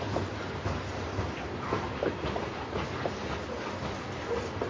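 Loaded coal hopper cars rolling slowly past, their wheels clicking over rail joints with a steady rumble and scattered irregular knocks.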